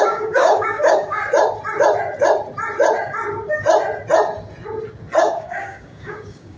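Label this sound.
dog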